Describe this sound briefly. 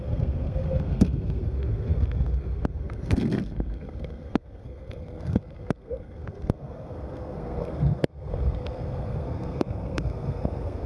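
Whitewater pouring over a river weir, heard close up from a kayak surfing in the weir's stopper: rushing, gurgling water.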